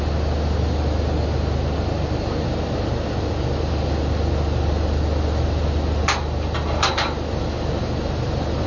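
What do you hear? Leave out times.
Drilling rig machinery running with a steady low drone.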